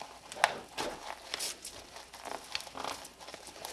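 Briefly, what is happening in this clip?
Nylon pouch and belt webbing rustling, with scattered clicks and scrapes from a polymer clip being worked through micro MOLLE webbing on a duty belt.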